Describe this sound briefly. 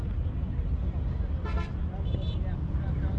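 Vehicle horns honking in street traffic.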